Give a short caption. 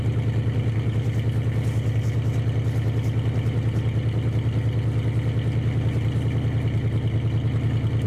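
1978 Chevy pickup's V8 engine running after a cold start.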